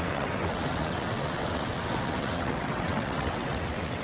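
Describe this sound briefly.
Water rushing steadily down a small waterfall on a stream, a dense even noise close to the microphone.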